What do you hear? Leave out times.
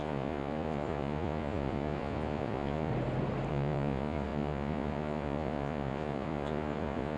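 Steady rush of river current flowing past the bank, an even hiss that does not change.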